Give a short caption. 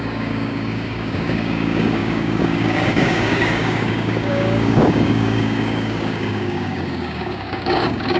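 Honda-based Viking aircraft engine turning the propeller at low power while the light aircraft taxis, a steady drone.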